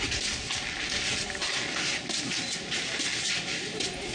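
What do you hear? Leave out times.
Footsteps climbing steps.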